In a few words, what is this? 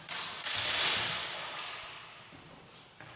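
sword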